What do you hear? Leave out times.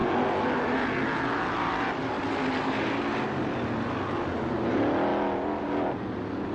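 Dirt-track modified race cars' V8 engines running hard at racing speed, the pitch rising and falling over and over as cars pass by on the oval.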